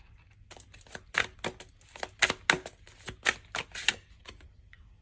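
Deck of cards being shuffled by hand: a run of quick, irregular clicks and taps as the cards slap against each other, stopping about four seconds in.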